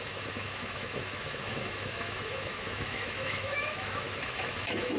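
Onions and peppers frying in a pan, a steady soft sizzle; a few sharp knocks and clatters near the end.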